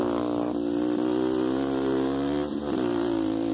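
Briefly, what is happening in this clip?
125 cc dirt bike engine running hard as the bike is ridden across a field track. The engine note holds steady for long stretches and dips and climbs again several times.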